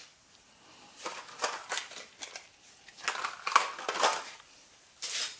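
Off-camera handling of tools and small metal parts in a small room: several short scratchy, clinking bursts, the loudest about three and a half seconds in.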